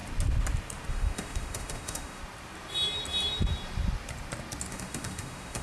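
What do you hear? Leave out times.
Typing on a computer keyboard: irregular key clicks as a line of text is typed, with a few heavier dull thumps.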